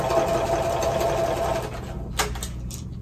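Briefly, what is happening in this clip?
Sewing machine stitching a seam, joining a thin fabric strip to quilt pieces.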